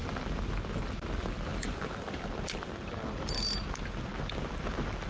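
Steady hiss of rain falling, with a handful of sharp clicks from a spinning reel being handled, the loudest nearly two and a half seconds in.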